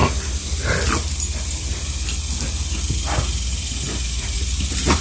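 A dog gives one short, loud bark right at the start, followed by a few much fainter short sounds over a steady low hum.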